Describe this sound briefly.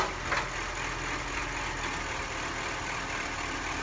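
Iveco side-loader garbage truck's diesel engine running steadily while its hydraulic arm lifts and tips wheelie bins, with a few sharp bangs as the bins knock against the hopper.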